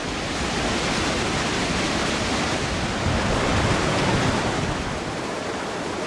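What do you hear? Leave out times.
Rushing whitewater of the glacier-fed Isel mountain river, a steady, even roar.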